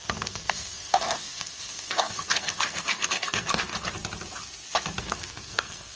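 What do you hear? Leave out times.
Onion and fish fry sizzling in a frying pan while a spoon stirs and scrapes through it, with repeated clicks of the spoon against the pan.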